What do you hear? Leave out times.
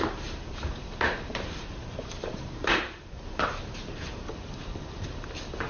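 Sharp clacks and knocks from a pair of fighting sticks swung through a martial-arts form, about six irregularly spaced strikes.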